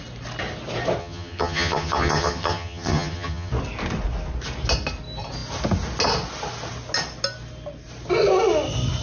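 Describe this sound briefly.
A metal spoon and utensils clinking and knocking against an enamel saucepan while gravy is made.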